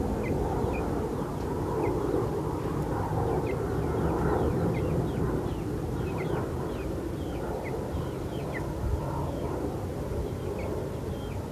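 Small birds chirping: short high chirps, roughly one a second, over a steady low background rumble.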